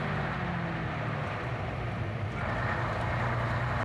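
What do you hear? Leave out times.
Leyland diesel engine of a double-decker bus heard from inside the saloon while driving.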